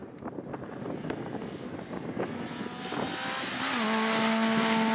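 Citroën Saxo rally car approaching flat out on a loose dirt stage and passing close. The engine grows steadily louder, then holds one steady high-revving note from about four seconds in, over tyre and gravel noise.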